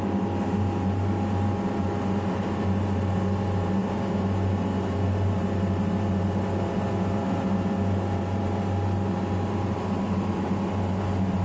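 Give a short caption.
Steady, loud machine hum with a deep drone and a layer of higher steady tones, unbroken throughout.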